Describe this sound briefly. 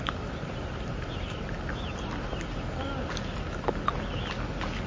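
Tea-garden ambience: a steady high insect drone, scattered short bird chirps, and a few sharp clicks.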